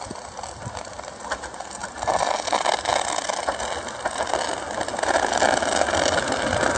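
Stadler FLIRT electric multiple unit approaching, its running noise of wheels on rails and motors getting steadily louder as it nears, with a clear jump about two seconds in.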